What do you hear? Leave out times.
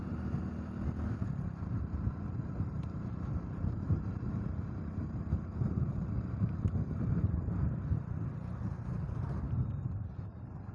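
Motorcycle engine running at riding speed, heard from the bike itself, with road and wind rumble.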